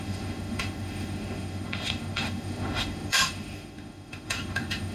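Wooden spatula and metal spoon spreading béchamel sauce in a glass baking dish: scattered light clicks and scrapes of the utensils against the glass, with one sharper knock about three seconds in.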